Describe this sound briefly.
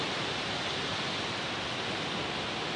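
Floodwater released from a reservoir's opened dam gates rushing as whitewater over rocks.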